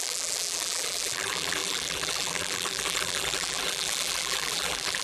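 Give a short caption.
Palm weevil larvae frying in oil in a wok: a steady sizzle, with a few single sharp pops.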